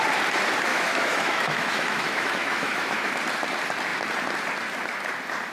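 Audience applauding, the clapping gradually dying away and stopping near the end.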